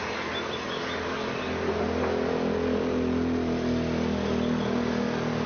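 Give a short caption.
Tour buses driving past one after another, their diesel engines running, with the sound changing abruptly several times as each passing is cut to the next.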